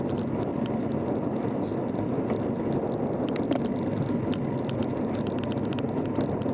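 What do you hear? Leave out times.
Steady rushing wind and tyre noise on a bicycle-mounted camera's microphone while riding on asphalt, with scattered small ticks and rattles throughout.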